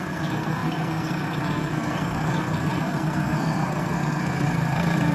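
JCB backhoe loader's diesel engine running steadily, growing a little louder toward the end.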